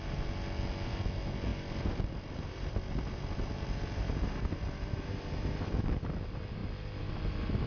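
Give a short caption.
Honda Innova 125's small single-cylinder four-stroke engine running under load up a steep climb, its note wavering slightly, with heavy wind rumble on the microphone.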